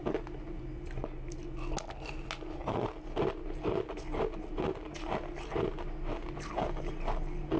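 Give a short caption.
Blue-coloured ice chunks being bitten and chewed: many sharp, irregular crunches in quick succession. A steady low hum runs underneath.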